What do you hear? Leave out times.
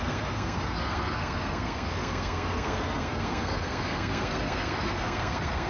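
Steady road traffic noise from passing cars, with a few light clicks.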